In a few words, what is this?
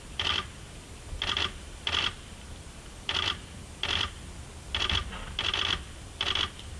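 camera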